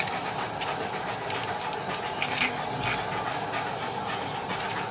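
An egg cracking once at the start, then a few faint clicks and scratches of handling over a steady faint hiss.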